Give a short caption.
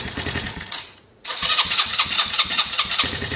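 Lexmoto Valiant motorcycle engine cranked on the electric starter in three short tries with pauses between.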